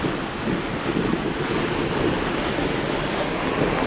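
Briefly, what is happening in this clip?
Water gushing and spraying from a leaking drinking-water pipeline.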